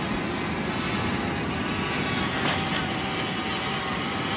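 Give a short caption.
Small quadcopter drone (DJI Mavic Mini) hovering close by, its propellers giving a steady buzzing whine of several tones that waver slightly in pitch as it holds position and turns.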